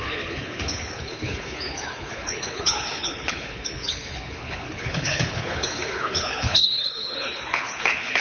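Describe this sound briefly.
Basketball being bounced on a hardwood gym floor during play, with short sneaker squeaks and voices from players and spectators.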